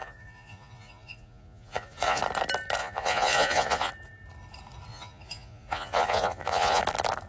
This audio plays dog food poured into a bowl.
Food, Kibble